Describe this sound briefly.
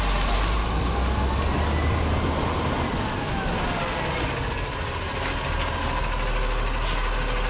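Side-loader garbage truck's diesel engine running steadily as the truck pulls up and its hydraulic arm lifts a wheelie bin, tips it and lowers it back.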